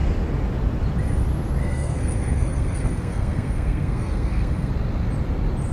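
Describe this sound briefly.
Outdoor park ambience: a steady low rumble, with a few faint high bird chirps now and then.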